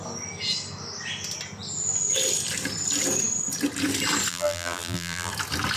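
Freshly boiled water poured from a pot onto greasy baking utensils in a stainless steel bowl, splashing, starting about two seconds in; the hot water is poured to cut the grease on them.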